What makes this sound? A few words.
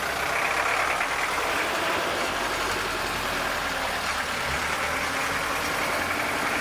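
truck engine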